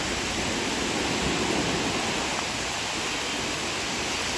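Small ocean waves breaking and washing up a sandy beach: a steady rush of surf.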